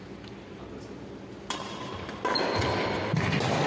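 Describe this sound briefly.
Badminton rackets striking a shuttlecock, echoing in a large hall.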